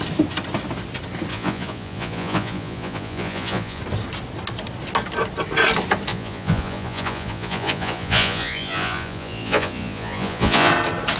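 Small clicks, taps and rustles of wires and plastic connectors being handled and routed inside a desktop computer's metal case, with a louder burst of handling noise near the end.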